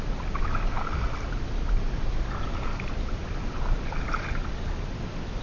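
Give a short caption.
Kayak being paddled.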